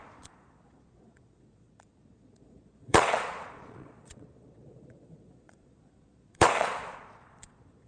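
Two gunshots from an EAA Windicator 2-inch snub-nose revolver firing .38 Special, about three and a half seconds apart. Each is a sharp crack with a short echoing tail.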